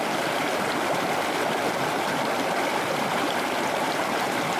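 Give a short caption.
Steady running-water noise, a continuous rushing and trickling with no change in level.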